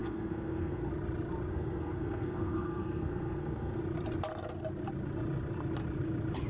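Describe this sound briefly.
A steady low hum, like an idling engine.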